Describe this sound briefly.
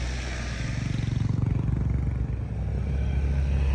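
Motorcycle engine running while the bike is ridden.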